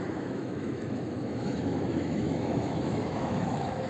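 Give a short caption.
A PAZ 320405-04 city bus and passing street traffic.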